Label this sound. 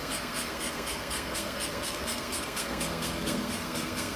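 pastel pencil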